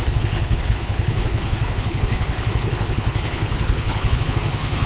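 Small motor scooter's engine running as it is ridden along a road, under a steady low rumble of wind on the microphone.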